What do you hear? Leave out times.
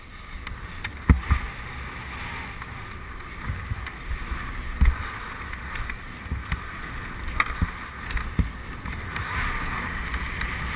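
Mountain bike ridden over concrete skatepark ramps: a steady rumble of knobbly tyres rolling on concrete with wind noise on the microphone, broken by several sharp knocks and clatters as the bike lands and rattles.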